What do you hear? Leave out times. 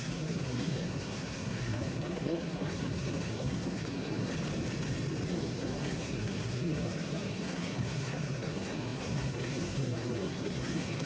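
Tank cars of a manifest freight train rolling past, with a loud, steady noise of steel wheels running on the rails.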